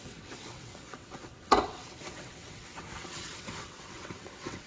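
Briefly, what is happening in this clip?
Sponge scrubbing a wet kitchen sink.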